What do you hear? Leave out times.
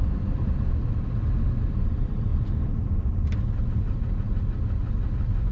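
A 1997 Ford F-350's 7.3-litre Power Stroke turbo-diesel V8, heard from inside the cab while the truck is driven at road speed. It makes a steady low drone.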